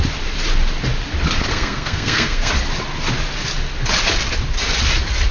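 Footsteps scuffing and crunching on gritty sandstone and rock, an irregular step every half second to a second, over a steady low rumble of wind on the microphone.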